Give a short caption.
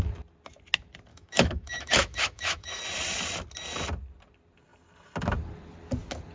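A socket wrench on a long extension clicking and clinking in bursts as 7mm screws under the instrument cluster are backed out, with the metal tool knocking and rattling against the dash between the turns.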